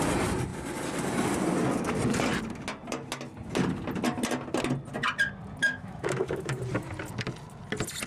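A slide-out camp kitchen drawer being pushed back into a vehicle's side compartment with a steady sliding rush, then a quick run of clicks, knocks and rattles with a couple of short squeaks as the compartment hatch is handled and latched shut.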